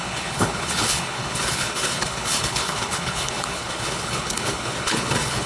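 Produce being moved around in a refrigerator crisper drawer's plastic basket: a few short knocks, one about half a second in and two close together near the end, over a steady low hum.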